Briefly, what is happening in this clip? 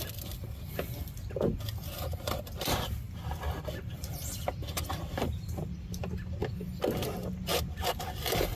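Scattered clicks, taps and knocks of a plastic truck tow mirror housing and its glass being handled and worked at on a wooden bench.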